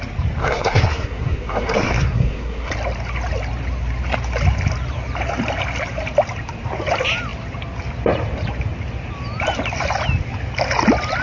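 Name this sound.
wading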